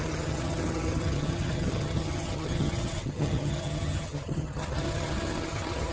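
Small engine of a pole hedge trimmer running steadily while cutting a hedge, with a few irregular low thumps on the microphone about one and a half seconds in and again a little later.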